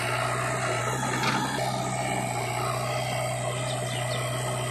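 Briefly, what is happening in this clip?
Diesel engines of a JCB 3DX backhoe loader and a tractor running steadily at a low, even hum.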